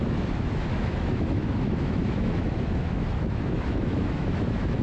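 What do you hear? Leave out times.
Steady wind rumble on a GoPro's microphone during a drive, mixed with the road and engine rumble of the moving vehicle.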